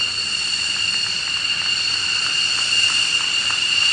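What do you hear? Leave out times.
Steady high-pitched whine of F-15E Strike Eagle jet engines as the fighters taxi past, over an even rushing hiss.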